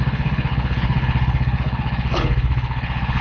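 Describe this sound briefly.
The Woodland Mills HM130MAX portable bandsaw mill's gas engine runs steadily.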